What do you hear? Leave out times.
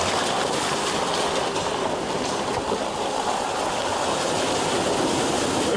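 Water rushing and splashing steadily as a car drives through a river crossing.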